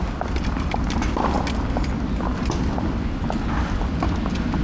Poznan, downtown, Nosowskiego street, tenis courts - afternoon practice
tennis ball pop right left right, players groaning when smashing the ball
Polska, European Union